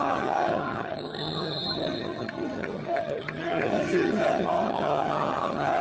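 Several voices shouting over one another at a football match: spectators and players calling out during play.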